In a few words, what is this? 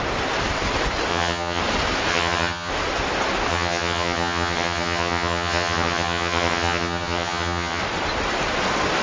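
surf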